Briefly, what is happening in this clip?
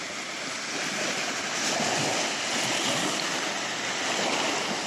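Small Black Sea waves breaking and washing up onto a sandy beach.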